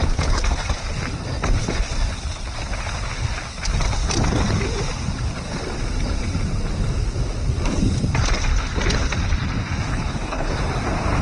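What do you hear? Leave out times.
Wind rushing over the camera microphone of a downhill mountain bike at speed, with the bike rattling and knocking over rough ground and jumps.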